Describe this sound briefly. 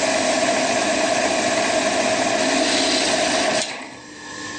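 Varnamo metal shaper: a click.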